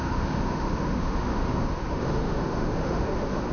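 Steady rush of wind and road noise from a motorcycle moving at road speed, buffeting the rider's microphone.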